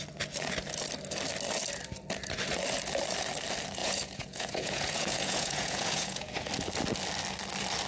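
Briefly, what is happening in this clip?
Dry, reused cement chunks crumbling in the hands, with gritty crackling crunches as grit and dust fall into a cement pot.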